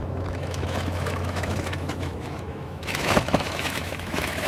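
Plastic bin bags and food packaging rustling and crinkling as hands rummage through a supermarket waste container. It gets louder and busier from about two and a half seconds in, over a low steady hum.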